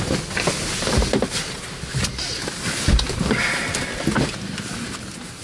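Irregular knocks and rustling from bodies moving about inside a car, the loudest knock about a second in, with a short squeak about three and a half seconds in.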